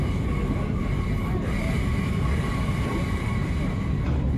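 Melbourne HCMT electric train running, heard from inside the carriage: a steady rumble of wheels on track with a steady high whine over it.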